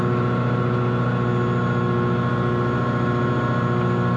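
A self-launching sailplane's AE 50R Wankel rotary engine, extended on its pylon behind the cockpit, running steadily at climb power of about 7200 rpm, heard from inside the cockpit.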